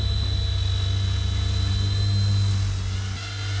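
Small electric remote-control helicopter flying close by: a steady high motor whine over the low hum of its spinning rotor. It dips a little over three seconds in and swells again near the end as it passes close.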